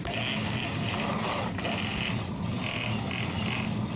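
Spinning front wheel's bent disc brake rotor rubbing against the caliper in a series of short, uneven scrapes, after one sharp click near the start. The rub is the sign of a disc that is bent and out of line with the stationary side of the caliper.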